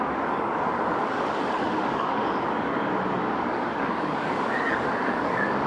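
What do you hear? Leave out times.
Road traffic: a steady rush of passing cars.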